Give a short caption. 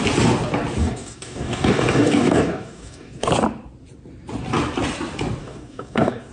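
Groceries being unpacked and set down on a kitchen counter: plastic tubs and yogurt cups knocking as they are stacked, with the rustle and handling of packaging between the knocks.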